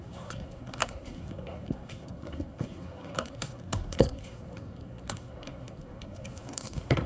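Irregular small clicks and taps as a screwdriver works the terminal screws of an electrical receptacle and the metal device is handled.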